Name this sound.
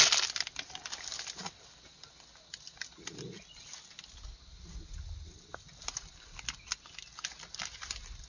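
plastic wrapper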